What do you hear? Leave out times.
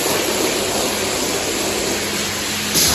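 Pressure washer's high-pressure water jet spraying onto a wet rug: a steady hiss and spatter of water.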